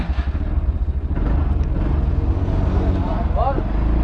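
TVS Ntorq 125 scooter's single-cylinder engine idling with the scooter standing still, a steady low running sound that grows slightly louder.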